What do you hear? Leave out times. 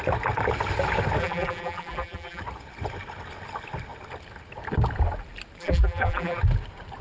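Kayak paddle strokes in the water.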